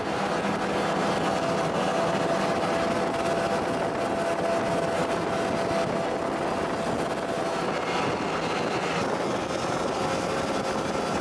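Snowmobile engine running steadily under way, heard from the rider's seat, with a constant rush of noise over it; its steady whine shifts slightly lower about eight and a half seconds in.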